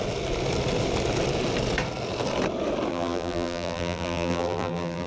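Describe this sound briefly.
Skateboard wheels rolling on concrete with a steady gritty rumble, broken by several sharp clacks of the board popping and landing.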